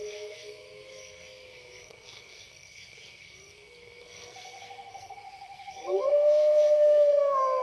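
Wolves howling over a steady chorus of crickets: one long howl slides down and fades at the start, then several wolves howl together, louder and overlapping, from about five and a half seconds in.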